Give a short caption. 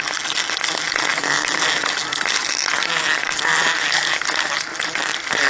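Rustling and crackling of leaves, bark and clothing rubbing close to the microphone as a climber moves up a tree, with many small clicks and snaps.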